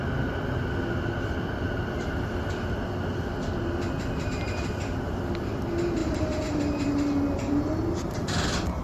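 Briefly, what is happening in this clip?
Electric commuter train pulling out of an underground station and accelerating into the tunnel, heard from the driver's cab: steady rolling and motor noise with the traction motors' whine gliding in pitch.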